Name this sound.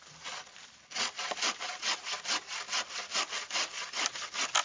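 hand saw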